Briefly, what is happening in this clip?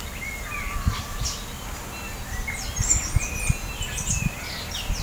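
Several birds chirping and calling, many short calls scattered throughout.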